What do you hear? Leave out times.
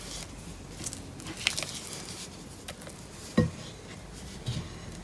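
Silicone spatula stirring thick gram-flour batter in a glass bowl: faint wet squishing and scraping.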